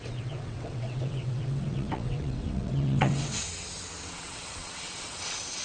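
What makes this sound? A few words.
airbrush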